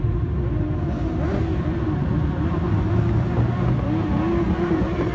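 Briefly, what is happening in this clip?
A stream of motorcycles riding slowly past one after another, several engines running at once, overlapping, their pitch rising and falling as riders open and close the throttle.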